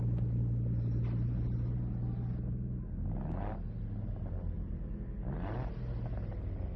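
Car engines idling with a deep steady hum, then revved hard about three seconds in and again about five and a half seconds in, the pitch sweeping up each time.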